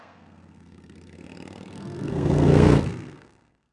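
A motorcycle engine swells up to loud about three seconds in, then fades away quickly to silence.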